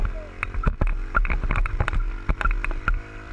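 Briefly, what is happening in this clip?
Motocross dirt bike engine running under way.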